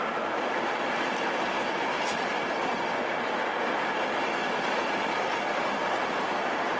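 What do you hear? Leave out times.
Mark 4 coaches of an East Coast InterCity 225 train running past close by along the platform: a steady rolling noise of wheels on rail.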